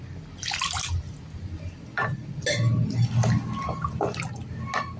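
Thick tamarind curry boiling in a pan, its bubbles bursting in irregular plops and pops, with a spatula stirring through it.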